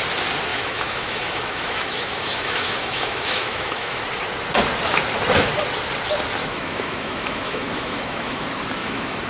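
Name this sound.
outdoor ambience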